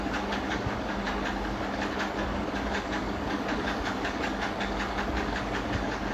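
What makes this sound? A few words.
machine noise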